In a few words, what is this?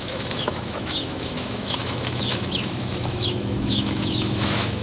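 animal chirps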